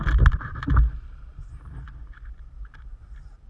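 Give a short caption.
Water sloshing and splashing around a paddleboard, with wind and handling noise on a board-mounted action camera. It comes in several uneven bursts over a low rumble.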